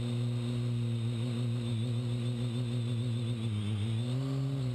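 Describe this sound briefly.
Parrot AR.Drone quadcopter's motors and propellers running right beside the camera: a loud, steady buzzing drone whose pitch dips and climbs back several times as the drone manoeuvres.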